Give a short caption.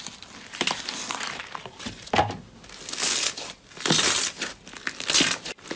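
Hands squishing and poking slime.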